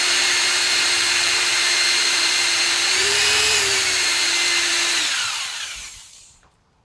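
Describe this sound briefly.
Corded electric drill boring a centre hole through a metal plate.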